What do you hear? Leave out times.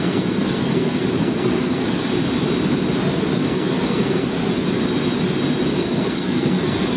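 Emirates Airbus A380's four Engine Alliance GP7200 turbofans running at taxi power.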